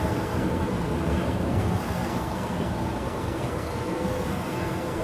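Keisei 3000-series electric train standing at the platform, its onboard equipment giving a steady hum with a thin continuous whine.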